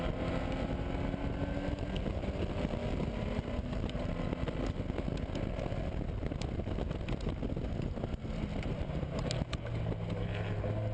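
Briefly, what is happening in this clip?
Caterham Seven's 1.6-litre four-cylinder engine at full track speed.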